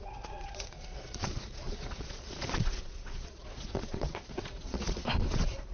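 Heavy potted bonsai trees being shifted and set down on the ground: a few dull knocks, the loudest about two and a half seconds in and again near the end, with shuffling footsteps between them.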